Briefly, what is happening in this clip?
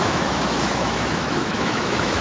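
Ocean surf.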